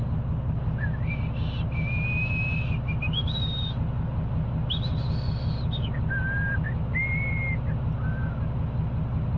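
A man whistling a tune: a string of held, pure notes that step up and down, starting about half a second in and stopping near the end. Under it runs the steady low hum of an idling vehicle engine.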